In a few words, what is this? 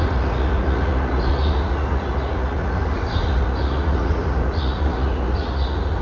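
station ambience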